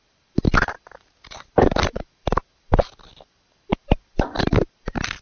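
Scrap wooden boards being picked up and dropped: a run of short, irregular knocks and clunks.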